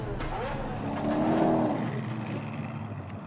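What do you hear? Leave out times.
Closing sound of the teaser's soundtrack.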